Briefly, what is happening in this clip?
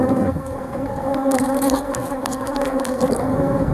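Honeybees buzzing around an opened hive: a steady swarm hum held on a few pitches.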